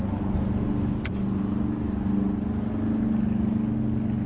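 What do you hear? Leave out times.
Steady rumble of wind buffeting the microphone over rushing river current around a small boat.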